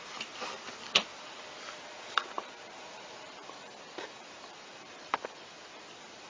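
Opened-up Airthereal AH1000 ozone generator running: a steady hiss with irregular sharp ticks, the loudest about a second in and a quick pair near the end.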